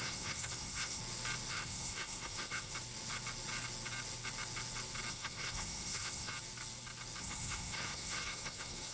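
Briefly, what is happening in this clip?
Ultrasonic cleaner running: a steady high-pitched whine that wavers slightly, over a fine, rapid crackling buzz from the tank and a faint low hum.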